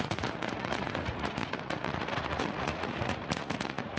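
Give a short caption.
Large fireworks display going off without a pause: many bangs and crackles overlapping densely throughout.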